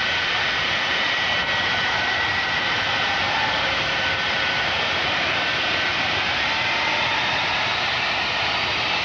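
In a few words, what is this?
jet engine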